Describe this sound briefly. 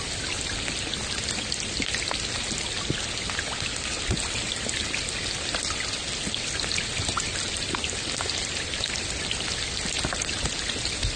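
Steady rain falling on a lake's calm surface and the surrounding forest: an even hiss of drops on the water, with many separate drops ticking sharply here and there.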